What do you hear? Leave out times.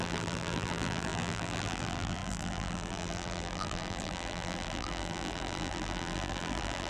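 LS compact tractor's diesel engine running close by, steady.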